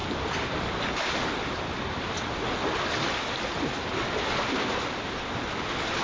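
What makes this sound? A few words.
waves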